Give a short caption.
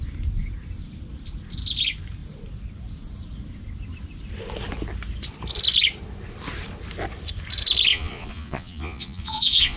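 A bird calling over and over.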